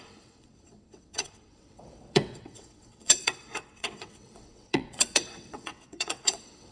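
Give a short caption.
Hand ratchet clicking in short clusters with pauses between them, as a tight lower ball joint nut is worked off its thread a little at a time.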